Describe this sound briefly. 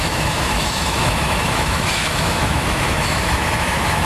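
Freight train rolling past, a steady rumble of cars on the rails with a faint high ring over it.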